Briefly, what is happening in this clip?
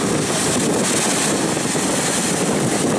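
Amphibious bus driving down a ramp into the water and ploughing through it: a steady rush of splashing water mixed with wind buffeting the microphone.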